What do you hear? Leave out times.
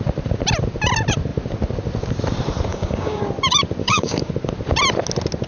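Dry cornstalks and leaves rustling and crunching as people walk the maze path and push past them.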